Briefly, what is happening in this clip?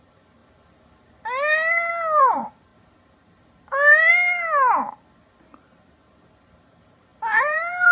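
A tabby kitten and a person imitating a cat trading meows.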